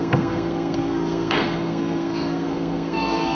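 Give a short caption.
A steady low hum fills the weightlifting hall during a barbell snatch.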